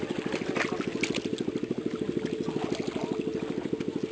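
A small engine running steadily with a fast, even throb, with a few splashes in shallow muddy water.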